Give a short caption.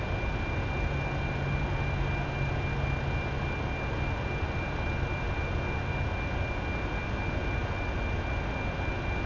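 Steady fan and equipment noise in the powered-up flight deck of a Boeing 747, the NASA Shuttle Carrier Aircraft: an even rush of air over a low hum, with a constant high whine.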